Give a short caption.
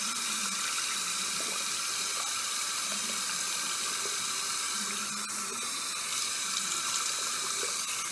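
Bathroom sink tap running steadily, with water splashed onto a face to rinse it.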